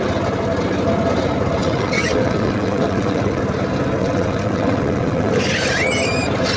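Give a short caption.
Homemade circular sawmill running steadily on its engine, its blade cutting through dry acacia wood.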